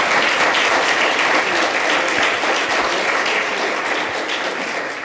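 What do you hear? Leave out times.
Audience applauding steadily.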